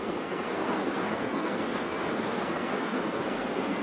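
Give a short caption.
Korail commuter electric multiple unit approaching and passing at speed.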